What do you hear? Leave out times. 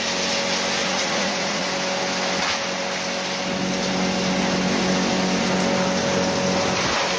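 Wood crusher, a screen-type hammer-mill grinder, running and crushing wood waste fed into its hopper: a steady hum over a loud rushing noise.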